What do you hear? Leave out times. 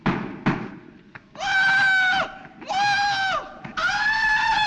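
A man's Tarzan-style jungle yell.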